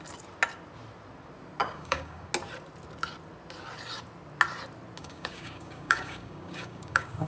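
Spatula stirring onion and green chilli pieces in oil in a nonstick karahi: light, irregular taps and scrapes against the pan, about one every half second to a second.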